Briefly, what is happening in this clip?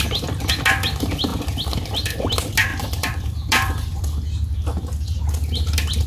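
Irregular splashing and slapping in shallow muddy water as stranded fish flap and a person wades through the mud grabbing them by hand, over a low steady rumble.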